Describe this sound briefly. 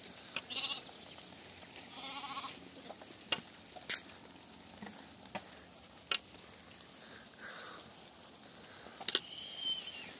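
Sheep in a flock bleating faintly now and then, several short calls spread through the time, with a few sharp clicks in between.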